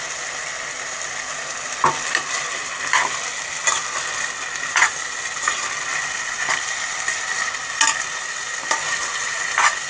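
Chicken sizzling in a pan with a steady hiss while a utensil stirs the green coriander and chilli paste through it. Sharp clacks and scrapes of the utensil against the pan come about once a second from about one and a half seconds in.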